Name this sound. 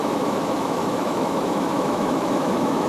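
jet engine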